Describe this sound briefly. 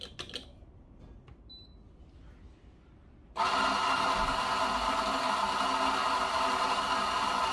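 Electric weight-dosing coffee grinder grinding espresso into a portafilter.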